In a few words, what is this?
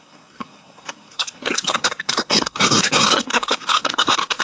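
pencil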